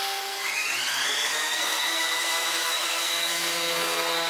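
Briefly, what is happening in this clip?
Table saw running with a steady whine.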